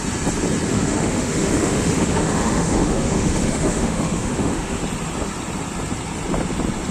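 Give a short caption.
Wind buffeting the microphone of a moving vehicle, over a steady rumble of engine and road noise from traffic.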